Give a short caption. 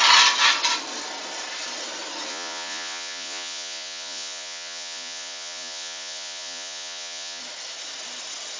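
Oxy-acetylene torch with a Harris No. 5 welding/brazing tip burning with a steady hiss as its flame heats and melts the edge of a steel plate.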